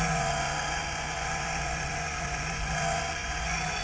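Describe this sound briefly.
Engine of a radio-controlled model airplane in flight, heard close up.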